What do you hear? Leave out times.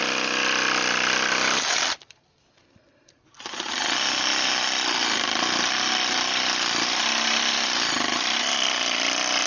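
Green Bosch electric reciprocating saw cutting through a piece of ostrich leg.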